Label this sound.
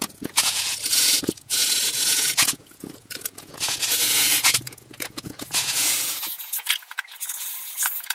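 paper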